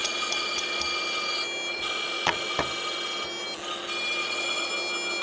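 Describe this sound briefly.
Old 8 GB hard drive running with its cover off: a steady high whine from the spinning platters and spindle motor, with a few sharp clicks from the read/write head arm.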